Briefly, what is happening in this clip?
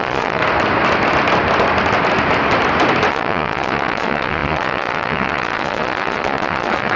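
A very long string of pagara firecrackers going off in a dense, unbroken crackle of rapid bangs.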